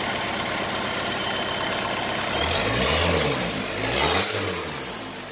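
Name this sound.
diesel engine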